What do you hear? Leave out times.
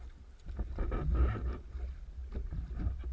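Water splashing and slapping against a fishing kayak's hull, with irregular knocks and a constant low buffeting of wind on the microphone.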